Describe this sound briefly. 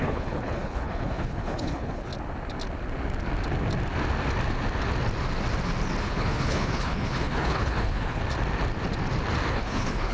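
Wind rushing over a Radian powered glider's onboard keychain camera in flight, a steady, loud, low rumble.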